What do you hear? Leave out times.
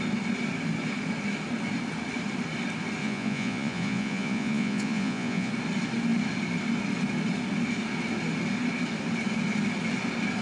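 Passenger coaches of a train rolling past on the track beside the platform, with a steady rumble of wheels on rails.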